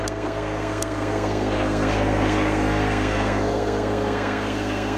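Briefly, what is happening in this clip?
John Deere 1025R subcompact tractor's three-cylinder diesel engine running steadily as the tractor is driven up onto a flatbed trailer.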